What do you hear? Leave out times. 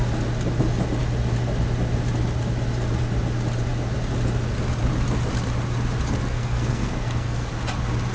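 Inside an Amtrak passenger coach running at speed: steady rumble of wheels on rail under a constant low hum. Louder.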